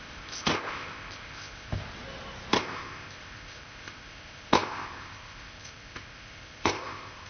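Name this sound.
tennis racket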